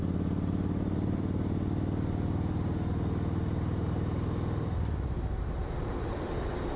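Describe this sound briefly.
V-twin motorcycle engine running at road speed under wind and road noise.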